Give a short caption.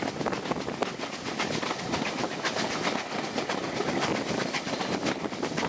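Train carriage running at speed, heard from an open window: a steady rumble and clatter of wheels on the track with rushing air.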